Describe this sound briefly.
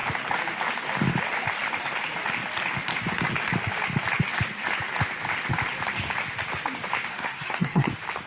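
Audience applauding: a dense patter of many hands clapping.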